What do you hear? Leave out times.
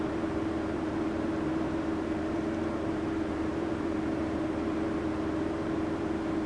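Steady, unchanging mechanical hum with a strong low tone over a soft hiss.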